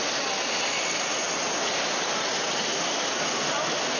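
Steady, loud din of a busy exhibition hall, with faint rising and falling whines from electric RC drift cars driving round the track.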